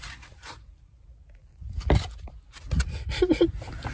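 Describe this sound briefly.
Molded pulp cardboard packaging being handled and rubbed against the phone.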